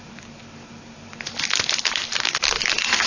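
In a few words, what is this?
plastic wrapper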